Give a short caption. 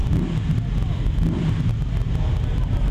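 Kawasaki ZX-10R race bike's inline-four engine idling steadily on its paddock stand through an Arrow exhaust, a loud, even low rumble with no revs.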